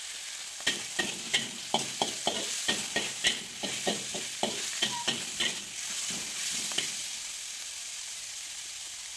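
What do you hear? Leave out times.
Chopped salted mustard greens and ground pork sizzling in a wok, with bursts of clicking and scraping as a metal spatula stirs them against the pan.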